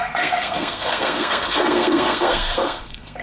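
Cola poured into a glass, a fizzing, splashing pour lasting about three seconds.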